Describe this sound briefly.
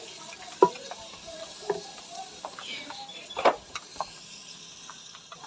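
Spiced onion-tomato masala sizzling as it fries in ghee in a clay handi, stirred with a wooden spoon. A few sharp knocks sound over the sizzle.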